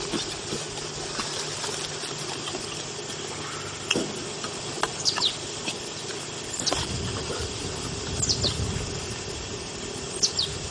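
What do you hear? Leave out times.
Field ambience on an old camcorder recording: a steady hiss and hum, a few short high descending chirps like small birds, and scattered light clicks and knocks as the missile launcher tube is handled.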